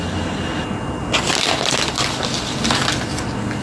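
Sprinkles being handled and scattered over frosted cupcakes: a burst of crinkling and rustling about one and a half seconds in, then a few lighter rustles.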